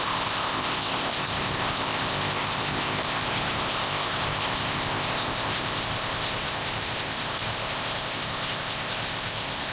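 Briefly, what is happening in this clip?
Heavy rain pouring steadily onto a wet paved street and puddles.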